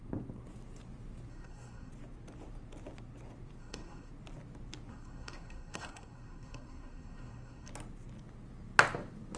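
Small metallic clicks and ticks as a screwdriver backs a flathead screw out of a 1920s Monroe mechanical calculator. A louder clack comes near the end, followed by a lighter one.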